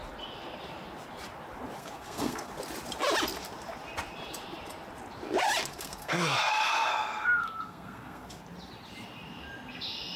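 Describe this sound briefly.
Rustling, knocks and a loud swish from a backpack being picked up and swung onto the back. Birds chirp in the woods behind it.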